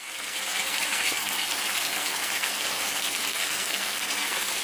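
Thick mutton curry sizzling and bubbling in hot oil in a pan, a steady dense crackle, as the masala is fried down until the oil separates and rises to the top. The sound starts suddenly.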